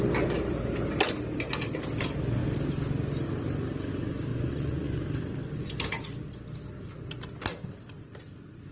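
A bunch of metal keys on rings and a clip jangling as it is handled, in short scattered rattles. Underneath, a low steady hum fades away about two thirds of the way through.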